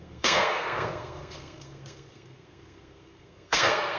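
Two shotgun shots about three seconds apart, each a sharp bang followed by about a second of room echo.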